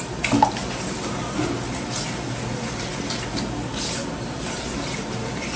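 A fork clinks against a mixing bowl about half a second in, followed by faint, soft, wet mixing of the milk, egg and sugar batter.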